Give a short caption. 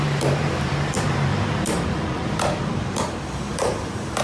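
Homemade slime clicking as a finger presses into it.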